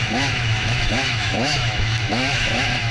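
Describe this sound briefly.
Off-road dirt bike engine revved up and let off again and again as the rider works the throttle on the trail.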